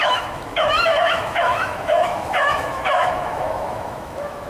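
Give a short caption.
Rabbit beagles barking on a rabbit's trail: three runs of quick, repeated barks with short lulls between them.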